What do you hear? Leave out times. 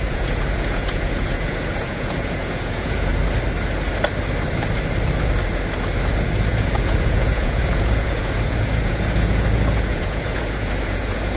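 Steady rain falling on the ground and vegetation, an even hiss with fine scattered drop ticks.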